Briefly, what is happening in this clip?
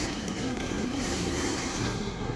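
Drum-type electric drain cleaning machine running steadily, its steel cable whirring and rattling as it is pulled out of a floor drain and back into the drum, after grease has been cleared from the line.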